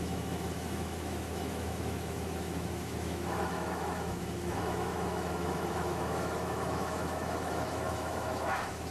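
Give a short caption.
Leadwell MCH500D horizontal machining center running a machining cycle: a steady mechanical hum with several held tones.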